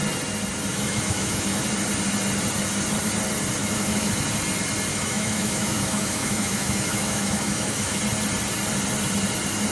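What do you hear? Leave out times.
A large crankshaft lathe running with a loud steady hum.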